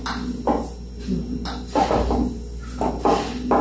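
Light knocks and taps from an aluminium baking pan being handled as dough balls are pressed into place in it, about six short knocks spread over a few seconds.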